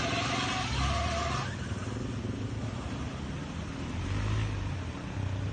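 Toyota 100 series LandCruiser engine running as the vehicle wades through a creek crossing, with water washing around it.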